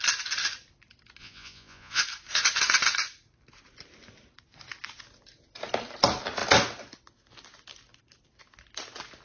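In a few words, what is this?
plastic bag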